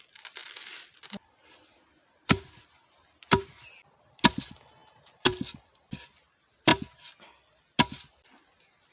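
Wooden pestle pounding dried coffee in a log mortar, six sharp knocks about a second apart, cracking the dry husks off the beans.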